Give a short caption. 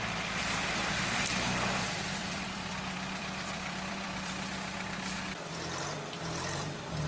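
UAZ-469 off-roader's engine running while stuck in deep mud.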